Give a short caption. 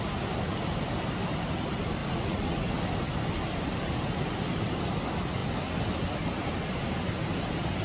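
The Acquafraggia waterfall.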